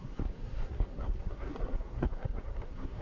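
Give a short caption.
Fishing trawler's engine and deck machinery running with a heavy low rumble, wind on the microphone, and scattered knocks and rattles of net gear.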